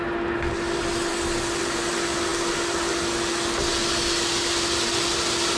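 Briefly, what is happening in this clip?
Burger patties sizzling as they are laid into a hot cast iron honeycomb non-stick frying pan.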